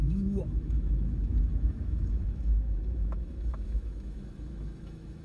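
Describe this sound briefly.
A car heard from inside the cabin, its engine and tyres giving a low rumble as it rolls slowly across a car park.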